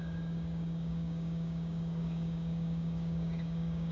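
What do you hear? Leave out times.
Rubbish truck's diesel engine running steadily at idle, a constant low hum.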